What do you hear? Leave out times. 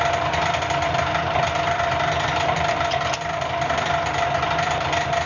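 A few sharp clicks.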